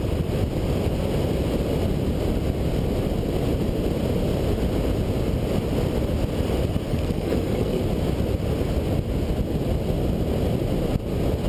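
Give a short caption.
Car on an autocross run heard from an in-car camera: a loud, steady rush of wind and road noise over the engine.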